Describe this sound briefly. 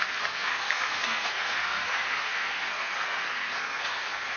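Audience applauding.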